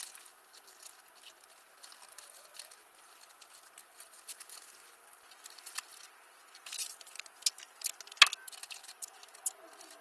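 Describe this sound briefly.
Masking paper and tape being handled: faint, scattered crinkles and clicks.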